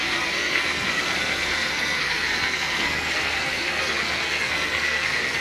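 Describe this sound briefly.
Band sawmill running and sawing a teak log into boards: a steady high-pitched tone of the blade cutting through the wood over the noise of the machine.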